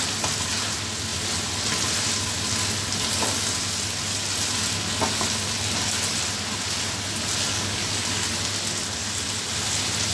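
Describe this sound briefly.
Chicken and green beans sizzling in a frying pan, a steady hiss, with a few short taps and scrapes of a spatula against the pan as the food is stirred.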